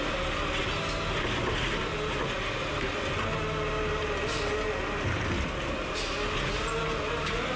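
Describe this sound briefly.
Peterbilt garbage truck with a New Way Roto Pac automated side-loader running, the engine drone joined by hydraulic whine as the arm grabs, lifts and tips a wheeled cart. Knocks and clanks of the cart and arm come at several points.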